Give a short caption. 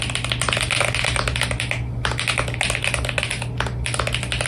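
Fast, continuous typing on an Akko Alice Pro mechanical keyboard with factory-lubed Gateron Baby Kangaroo tactile switches, a polycarbonate plate and PBT cherry-profile keycaps, a sound the uploader calls thocky and marbly.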